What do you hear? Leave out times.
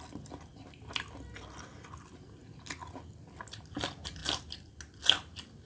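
Roast chicken being bitten, torn and chewed with the mouth close to the microphone: irregular wet smacks and sharp clicks.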